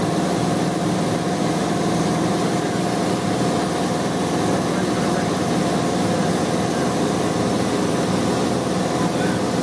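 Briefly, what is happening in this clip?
Single-engine propeller aircraft in cruise: the engine and propeller make a steady, unchanging drone with several held tones, heard from inside the cockpit.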